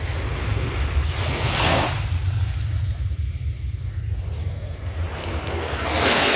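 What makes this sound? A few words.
ocean waves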